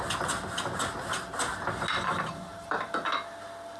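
Hand plane running along a shooting board in quick, even strokes, about four a second, trimming the 45-degree mitred end of a wooden frame moulding. The strokes stop about halfway through, followed by two sharp knocks a second apart.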